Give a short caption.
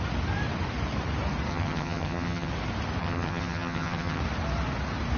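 Heavy monsoon rain falling steadily on surfaces.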